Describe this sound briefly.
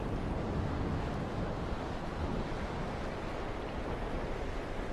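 Small waves washing and breaking against jetty rocks: a steady rush of surf.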